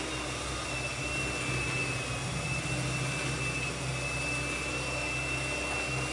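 Handheld electric mixer running steadily with a high motor whine, its beaters churning cookie dough in a bowl.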